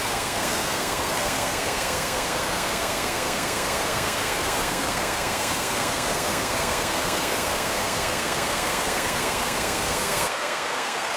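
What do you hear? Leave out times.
Kootenai Falls' steady rushing roar of white water pouring over rock ledges, the Kootenai River in high flow, swollen by fast snowmelt.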